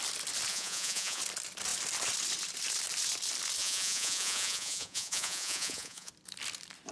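Aluminium foil crinkling and crumpling as it is folded and wrapped around a sandwich by hand: dense crackling for about five seconds, then sparser near the end.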